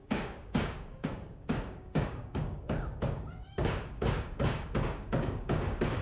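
Hammer driving nails in steady repeated blows, about three a second, after a brief pause at the start.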